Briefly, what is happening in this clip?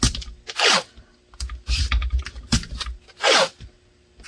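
Blue painter's tape being pulled, torn and pressed down by hand.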